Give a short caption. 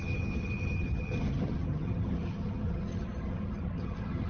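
Sinara-6254 trolleybus heard from inside: a low rumble with a thin steady electric whine.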